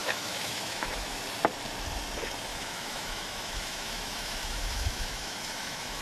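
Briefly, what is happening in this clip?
Venison smash burger patties sizzling hard in an oiled skillet on a portable gas camp stove turned up to high heat. The frying makes a steady hiss.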